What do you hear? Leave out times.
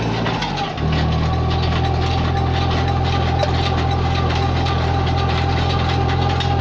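Tractor engine running steadily to power its mounted earth auger.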